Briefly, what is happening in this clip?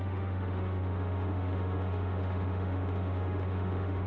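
Triumph Spitfire's four-cylinder engine droning at a steady speed while driving, under a steady rush of wind and road noise.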